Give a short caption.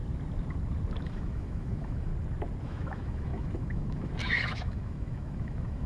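Wind buffeting the microphone over water moving against a plastic fishing kayak, with several short, louder splashing bursts.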